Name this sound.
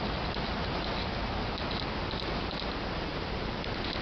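room tone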